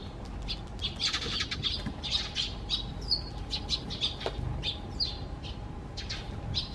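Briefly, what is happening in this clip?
Eurasian tree sparrows chirping in many short calls, in clusters, with bursts of wing flutter as they dust-bathe in gravel.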